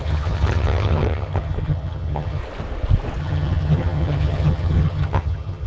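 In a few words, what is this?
wind and water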